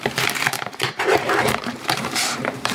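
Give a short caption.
A cardboard shipping box being handled and opened.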